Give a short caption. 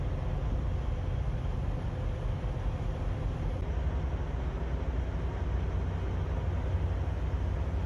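Steady low rumble of idling diesel semi trucks.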